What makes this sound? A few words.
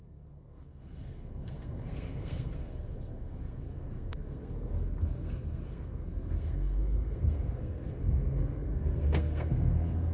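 car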